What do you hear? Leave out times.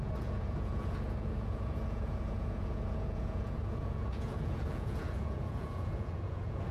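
Volvo B7TL double-decker bus on the move, heard from the upper deck: a low engine rumble with a thin steady whine above it.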